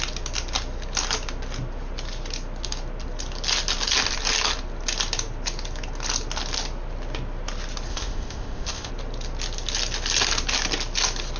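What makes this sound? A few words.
card pack wrapper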